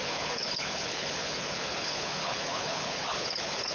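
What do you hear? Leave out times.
Steady buzzing of insects, with many short high chirps and ticks scattered through it.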